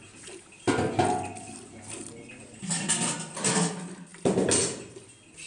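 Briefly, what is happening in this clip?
Cow being milked by hand: milk squirting in repeated streams into a steel pail, with a few louder sudden bumps and clatters.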